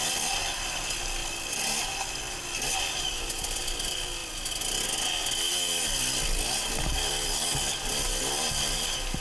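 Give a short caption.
KTM off-road motorcycle engine revving up and down again and again as the bike is ridden over rough, gravelly ground.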